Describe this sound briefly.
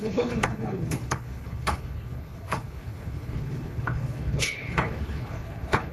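Heavy cleaver chopping country chicken pieces on a round wooden chopping block.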